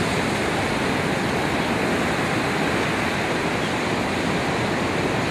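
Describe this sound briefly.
Ocean surf breaking and washing in a steady rush of noise, with no separate events standing out.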